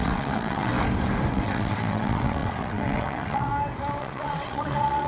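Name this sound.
race car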